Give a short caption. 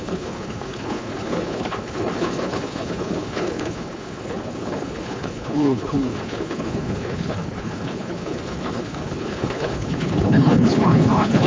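Heavy thunderstorm rain with thunder rumbling.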